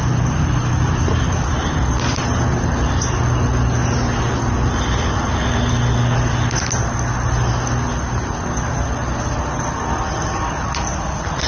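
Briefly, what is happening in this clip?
A steady, high insect chorus of the cricket kind.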